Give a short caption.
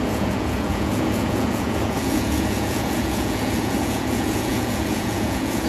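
A steady low mechanical hum with hiss, unchanging throughout, with no distinct events.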